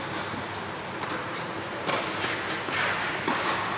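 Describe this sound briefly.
Tennis rally.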